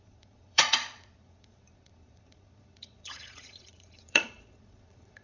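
Milk and oil being poured into a stainless-steel mixer-grinder jar: a sharp clink about half a second in, a short splashing pour past the middle, then another sharp clink just after it. A faint steady hum runs underneath.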